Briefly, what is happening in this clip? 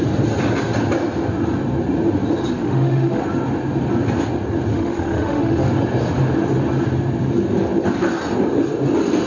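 Passenger train running along the track, heard from inside the coach: a steady rolling rumble and hum from the wheels on the rails, with irregular sharp clicks as the wheels pass over rail joints.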